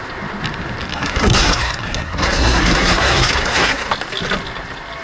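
A car collision heard from inside the car: a loud impact about one and a half seconds in, then a couple of seconds of crunching and breaking noise that dies away.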